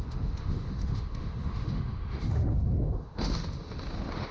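Knobby tyres of a Rose Soulfire downhill mountain bike rolling fast over paving, with wind rumbling on the bike-mounted camera. One sharp knock comes about three and a half seconds in, as the bike reaches the stairs.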